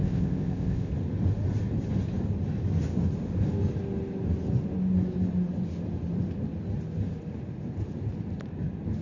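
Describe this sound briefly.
Belkommunmash BKM 60102 tram heard from inside the car as it pulls away.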